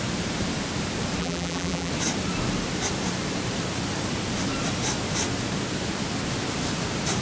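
Graphite pencil sketching lightly on paper: short, faint scratches of the lead, a handful of separate strokes starting about one and a half seconds in.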